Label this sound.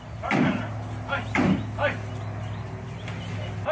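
livestock gate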